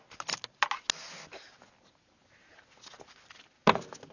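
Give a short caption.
Crackling and a few loud sharp metallic knocks as a crucible of molten metal is handled and poured into a sand mould.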